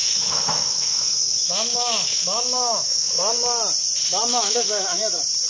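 Loud, steady, high-pitched insect drone. Four short calls that rise and fall in pitch sound over it in the middle.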